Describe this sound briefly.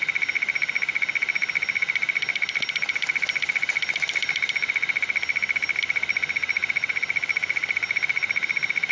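A steady, high-pitched pulsing trill from a chorus of small calling animals. Bursts of rapid clicking from other callers break in several times.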